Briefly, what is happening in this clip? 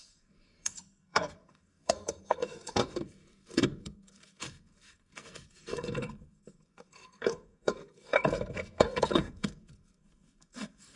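Snowmobile recoil starter's pressed-metal housing being worked into place against the engine by hand: irregular clinks, knocks and scraping of metal on metal, in uneven bursts.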